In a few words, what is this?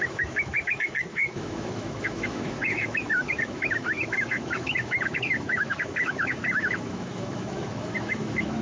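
bulbul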